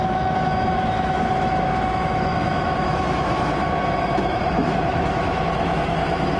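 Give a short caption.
Class 66 diesel locomotive 66207 with its two-stroke EMD V12 engine running as it moves slowly past, a steady high whine over a continuous rumble.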